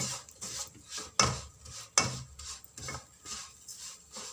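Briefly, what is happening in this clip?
Wooden spoon scraping and knocking on a non-stick frying pan as it stirs a dry, crumbly semolina and coconut mixture, with many irregular taps and scrapes.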